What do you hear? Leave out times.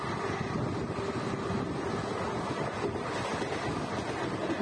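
ICF passenger coach running at speed: a steady rumble of wheels on rails, with wind buffeting the microphone.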